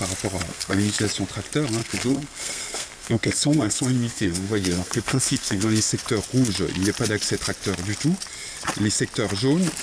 Préparation martelage PARC - Réserve Naturelle du Grand Ventron, Cornimont, France
Mr Laurent DOMERGUE, conservateur au Parc Régional des Ballons des Vosges, présente le plan du martelage des parcelles 46 & 47 de la Réserve Naturelle du Grand Ventron.
25 October 2012, 08:13